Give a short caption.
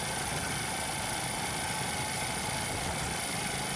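Small Honda motorcycle engine running steadily as it rides, heard close from a camera mounted on the bike, with wind and road noise.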